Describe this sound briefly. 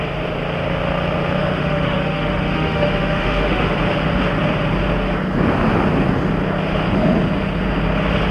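Yamaha MT-07's parallel-twin engine breathing through an aftermarket Jeskap GP Carbon exhaust, running steadily at cruising speed in sixth gear.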